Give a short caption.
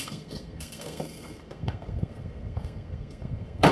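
Handling noise as a graphics card is taken out of its clear plastic packaging tray: rustling plastic, scattered clicks and knocks.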